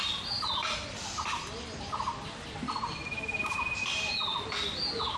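Birds calling around the scene: a short rapid call repeats about every half second to second, with higher chirps and one thin whistle. Several short rustles of jute leaves and stems being handled come between the calls.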